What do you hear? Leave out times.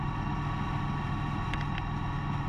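Mercedes-Benz Vito van driving, its engine running steadily under way with road noise.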